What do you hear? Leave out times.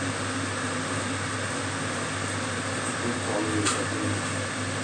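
Kitchen extractor fan running with a steady whoosh and low hum.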